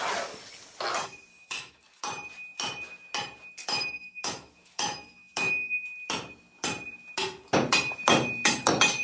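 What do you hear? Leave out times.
Hand hammer striking a concrete hollow-block wall again and again.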